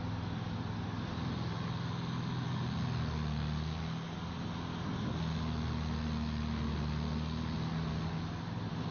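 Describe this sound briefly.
Carlton SP8018 TRX stump grinder running hard, its cutter wheel grinding into an oak stump. The engine note shifts and swells several times as the wheel bites and sweeps through the wood, over a steady loud grinding noise.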